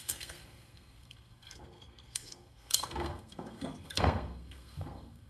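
Metal parts clinking and clanking as a valve spring is set on an air-cooled cylinder head and a C-frame valve spring compressor is fitted over it. Several sharp clicks, with the loudest clank about three seconds in and scraping clatter just after.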